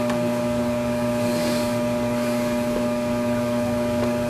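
Steady electrical mains hum on the recording, with a few faint ticks just after the start.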